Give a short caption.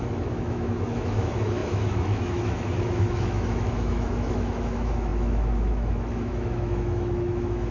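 Montgomery Kone hydraulic elevator car travelling up: a steady whir and rumble of the ride with a faint hum.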